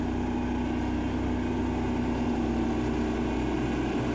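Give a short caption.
Diesel engine of a JCB single-drum road roller running steadily as it drives closer, growing louder over the span.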